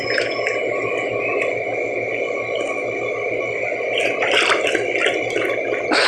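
Dog splashing and sloshing water in a shallow plastic wading pool as it noses and paws at a floating toy. There are brief splashes about three and a half to four and a half seconds in and a louder one near the end.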